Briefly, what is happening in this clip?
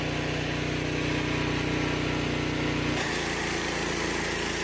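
DuroMax gasoline engine running steadily at speed, driving a 4,000 psi, 4 gpm pressure-washer pump under load through a test-stand nozzle, with water hissing from the spray.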